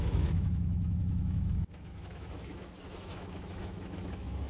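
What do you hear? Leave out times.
Pickup truck engine revving as it drives through muddy puddles on a dirt road, its tyres throwing up mud and water.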